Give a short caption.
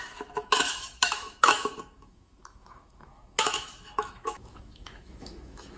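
Wet cat food being scraped and knocked out of a metal can into a plastic food container.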